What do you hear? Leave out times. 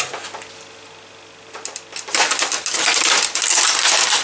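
Aluminium foil crinkling and crumpling as it is folded around pine cones.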